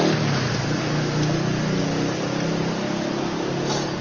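Steady city street traffic noise: the engines of passing cars and motorbikes running, with a constant hum and no single event standing out.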